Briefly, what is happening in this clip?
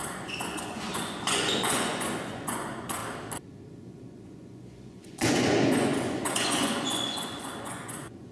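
Table tennis rallies: quick, sharp clicks of the ball off the rackets and the table, in runs with short pauses between points. Several louder sudden noises come between points and are the loudest sounds.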